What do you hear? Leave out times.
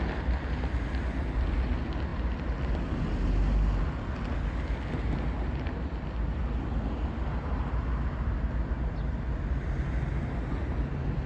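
ZSSK class 660 electric multiple unit rolling through the station tracks.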